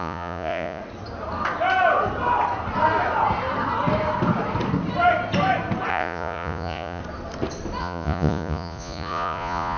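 A basketball bouncing on a gym floor in a run of dribbles, over a background of voices in a large hall.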